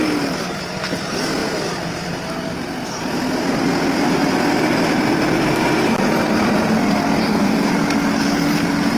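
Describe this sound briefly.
JCB 3DX backhoe loader's diesel engine running under load, its revs rising and falling repeatedly as the machine works the dirt track.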